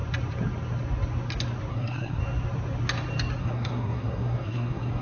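A few sharp, irregular clicks and taps as a floor scrubber's squeegee blade is handled and fitted back into its metal squeegee frame, over a steady low hum.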